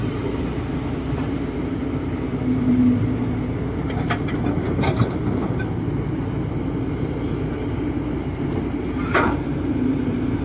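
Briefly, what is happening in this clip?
Kobelco SK200-8 excavator's diesel engine running steadily under hydraulic load as it digs and swings dirt, with sharp metallic clanks from the bucket and linkage now and then.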